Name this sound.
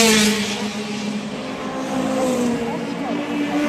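race car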